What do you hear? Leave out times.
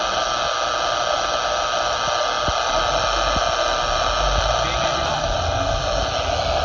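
Steady rush of static from a Luiton LT-298 CB radio's speaker on channel 19, its signal meter lit.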